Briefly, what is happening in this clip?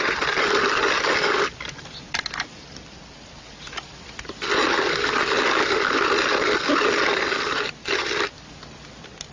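Hand-cranked coffee grinder grinding beans: a gritty, crunching rasp.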